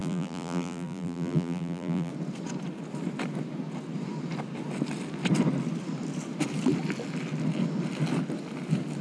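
Rubber-gloved hands handling a mud-covered clump of metal scrap stuck to a fishing magnet, with scattered sharp clicks and knocks, the loudest about five and a half seconds in and another about a second later, over a steady low background noise.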